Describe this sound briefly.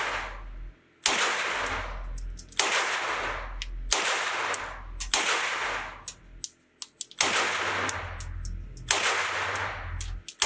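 Beretta CX4 Storm 9mm carbine fired in slow, steady semi-automatic shots.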